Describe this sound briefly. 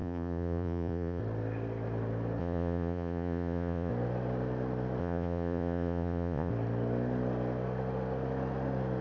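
ATV engine running on a rough trail, its pitch sagging and climbing again as the throttle is eased off and reopened.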